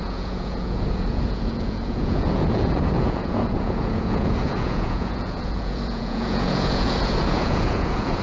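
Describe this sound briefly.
Wind and water noise aboard a sailboat under sail at sea, over a faint steady low hum.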